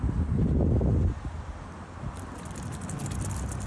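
Wind buffeting the microphone: a loud low rumble lasting about a second just after the start, then a quieter steady outdoor background.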